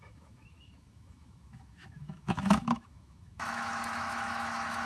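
A small air pump aerating a bucket of water, humming steadily with bubbling, coming in abruptly about three and a half seconds in. Just before it there is a brief knock of the plastic bucket lid being handled.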